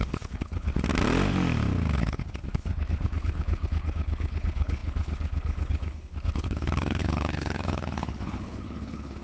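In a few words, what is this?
motorcycle engine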